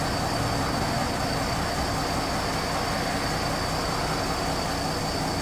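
Steady rain falling, an even, constant hiss.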